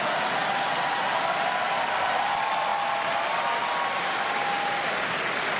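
Audience applauding steadily after a punchline, with a few voices cheering over it.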